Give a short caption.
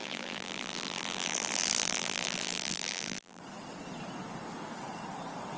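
Outdoor city ambience: a steady hum of road traffic.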